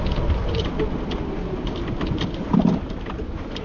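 Golf cart rolling, a low rumble with light rattling clicks, fading gradually. A short, louder low thump comes about two and a half seconds in.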